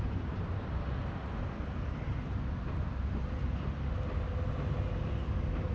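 Steady low rumble of outdoor background noise, with a faint steady hum joining about three and a half seconds in.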